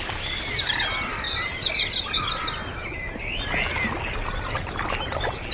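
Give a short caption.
Several wild birds singing and calling over one another: a busy chorus of rapid high trills and chirps.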